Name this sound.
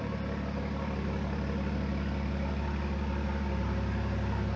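car engine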